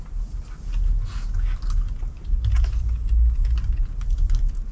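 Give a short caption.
Dogs' claws clicking on wooden deck boards as they walk and nose about for food: scattered light ticks and taps over a low rumble.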